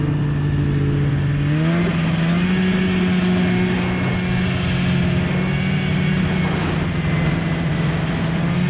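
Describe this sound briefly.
Snowmobile engine running at trail speed, heard from the rider's seat.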